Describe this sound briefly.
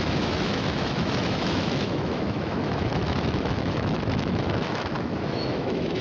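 Wind buffeting the phone's microphone: a loud, steady rushing noise that drowns out everything else.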